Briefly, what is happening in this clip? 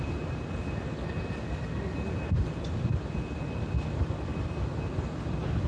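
Steady low rumble of distant engines.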